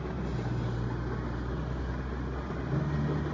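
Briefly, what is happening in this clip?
Diesel engine of a tracked rice combine harvester running.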